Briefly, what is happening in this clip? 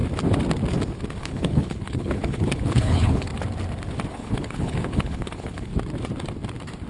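Wind gusting on the camera's microphone over choppy river water slapping and knocking against the hull of a moored floating clubhouse, a low, uneven rumble with irregular slaps.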